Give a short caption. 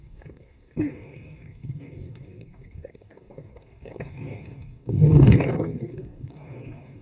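Underwater recording of air bubbles rising past the microphone.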